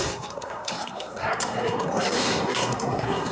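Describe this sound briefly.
Close-up eating sounds: chewing and mouth noises, with scattered light clicks of a spoon or fork against a bowl.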